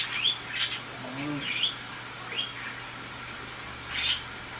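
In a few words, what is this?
bird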